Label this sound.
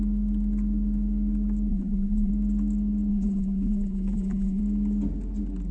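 garbage truck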